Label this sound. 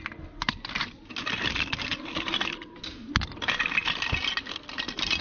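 plastic toys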